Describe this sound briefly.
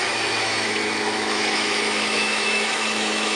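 1999 Kirby G5 upright vacuum cleaner running steadily with a constant motor hum, its beater brush going over carpet as it is pushed back and forth.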